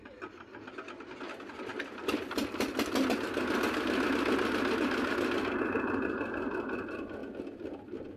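Single-cylinder diesel engine of a homemade three-wheeled cargo vehicle, started by hand crank: it catches and runs with a rapid, even knocking beat, then slows and dies away near the end as it is shut off by hand.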